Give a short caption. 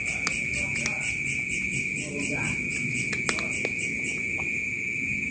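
Crickets chirring steadily on one high note.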